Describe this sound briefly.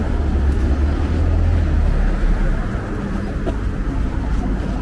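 City street traffic.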